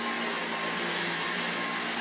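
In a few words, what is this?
vacuum cleaner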